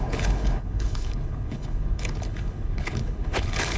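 Plastic gummy-candy packets crinkling and crackling irregularly as they are handled and piled up, with one sharp crackle about three and a half seconds in.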